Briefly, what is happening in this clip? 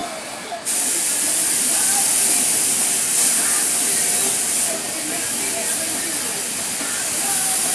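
An airbrush hisses as it sprays paint. The air starts and stops many times in short bursts.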